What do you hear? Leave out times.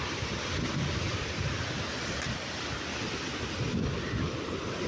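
Rough sea surf breaking and washing over the rocks along a seawall in a steady rush, with wind buffeting the microphone in a few low gusts.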